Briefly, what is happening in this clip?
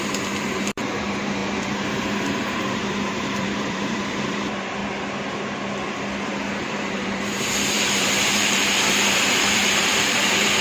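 Diced red onions sizzling in oil in a non-stick frying pan as they are stirred, over a steady machine hum like a kitchen fan.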